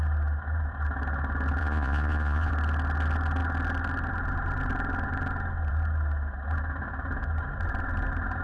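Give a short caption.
Royal Enfield Himalayan's single-cylinder engine running steadily under way at low speed, a continuous deep rumble, with scattered clicks and rattles as the motorcycle rides over a rough dirt and stone track.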